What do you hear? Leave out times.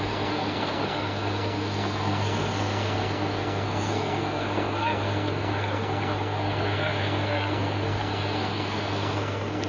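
Detachable chairlift terminal machinery running with a steady low hum and mechanical drone as chairs pass through the terminal.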